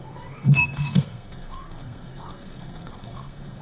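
A metal spoon clinking against a glass mixing bowl about three times in quick succession, about a second in, while scooping out sticky dough.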